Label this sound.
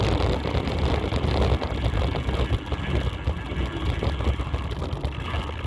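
wind noise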